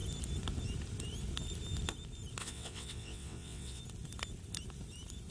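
Log campfire burning, with steady crackling and irregular sharp pops of the wood, one loud pop about two seconds in.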